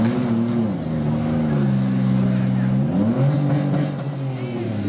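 Demolition derby car engine revving hard. It climbs just after the start and holds, drops back about one and a half seconds in, climbs again about a second and a half later, then falls off near the end.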